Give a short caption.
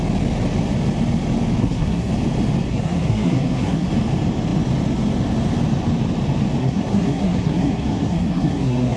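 Steady, unchanging drone of an aircraft in flight, strongest in its low hum.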